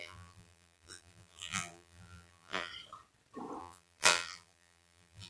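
Hand beating thick gram-flour pakora batter in a glass bowl: faint, irregular wet squelches and slaps, the loudest a little past the middle.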